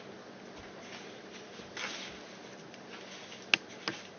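Soft rustling of breadcrumbs as gloved hands roll chicken wings in a paper plate of crumbs, with two sharp clicks near the end, over a faint steady hum.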